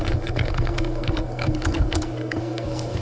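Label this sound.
keyboard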